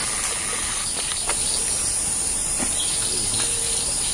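Steady high-pitched drone of insects, unbroken and even in level.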